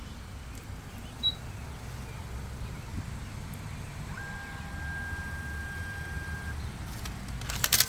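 Steady low rumble of traffic and engines around a gas station pump. A little under four and a half seconds in, a thin steady whine lasts about two seconds as the pump's receipt printer runs.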